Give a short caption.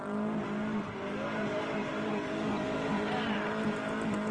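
Drift cars' engines revving hard.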